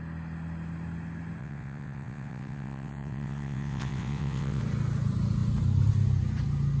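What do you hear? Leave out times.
A 1998 Honda Civic LX's four-cylinder engine running with the muffler off, so the exhaust is loud and open. The engine note rises and falls as the car drives.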